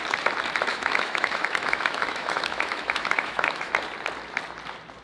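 Audience applauding after the last guest is announced, a dense patter of hand claps that thins and fades out in the last second or so.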